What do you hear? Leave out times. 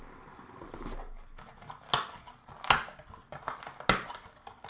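A Leaf Superlative hockey card box being opened and unpacked by hand: irregular knocks and scrapes of the cardboard lid and foam insert, with plastic wrapping crinkling and tearing.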